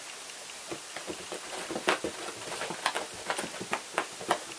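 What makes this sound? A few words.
cat paws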